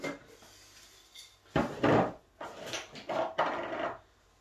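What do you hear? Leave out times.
Kitchen containers and utensils being handled.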